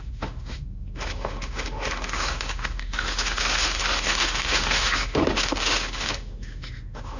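Plastic packaging bags crinkling and rustling as parts are handled and pulled out of them, with many small crackles and one sharp knock a little past halfway.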